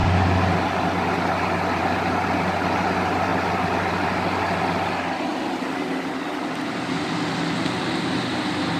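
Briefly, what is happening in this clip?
Ultra Breeze box fan running.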